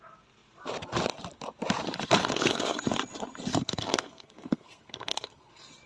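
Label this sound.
PVC panel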